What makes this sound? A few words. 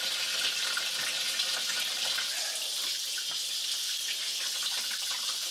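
rooster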